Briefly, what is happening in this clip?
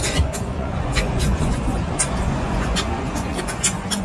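Eating sounds: irregular wet clicks and smacks of chewing and mouth noise as curry rice and pork belly are eaten by hand, over a faint low hum.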